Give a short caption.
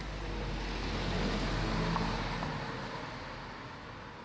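Motor vehicles passing on a road.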